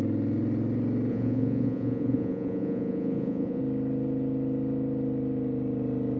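Motorbike engine running steadily at low speed, an even, unchanging drone.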